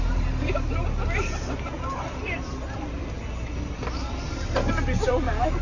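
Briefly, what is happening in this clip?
Golf carts passing slowly, with a low steady motor hum and faint voices of people around them.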